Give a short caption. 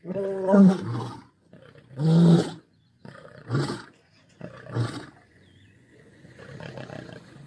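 Male lions giving loud roaring, growling calls at each other in a territorial standoff.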